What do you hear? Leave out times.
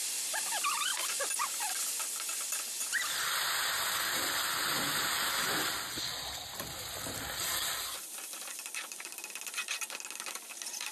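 Cauliflower and potato pieces frying in oil in a metal pan.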